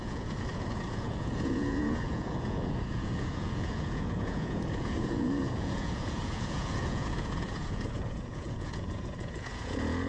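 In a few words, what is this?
dirt bike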